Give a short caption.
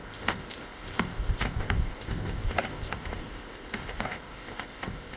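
A small knife cutting through a tomato held in the hand, with irregular sharp clicks and soft taps as the blade meets the skin and slices drop onto a stone countertop, over a low rumble.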